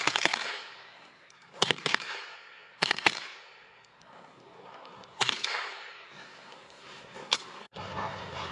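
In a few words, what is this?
rifle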